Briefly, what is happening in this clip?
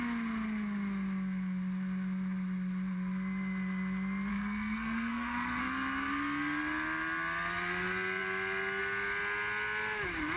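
Inline-four sportbike engine heard onboard at track speed, its revs climbing and falling as it pulls out of corners and slows into them.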